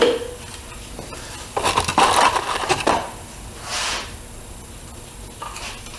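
Stud welder dent puller worked on a steel trunk lid: a brief buzz right at the start as the gun is pressed to the panel to weld a stud, then a series of sharp metallic clicks and clinks, loudest in a cluster about one and a half to three seconds in, as the stud pins and the gun's tip are handled.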